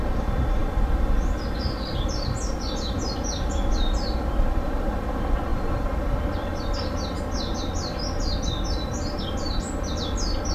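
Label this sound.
bird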